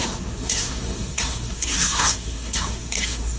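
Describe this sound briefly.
Metal spatula scraping and clinking against a steel kadhai as mushrooms are stir-fried, about seven short strokes at an uneven pace, over a steady low hum.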